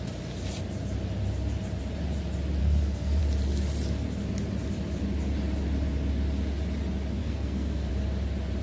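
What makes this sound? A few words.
river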